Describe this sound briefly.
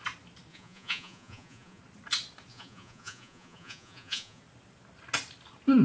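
Eating sounds: spaghetti slurped and chewed, with chopsticks clicking against a metal frying pan at irregular moments.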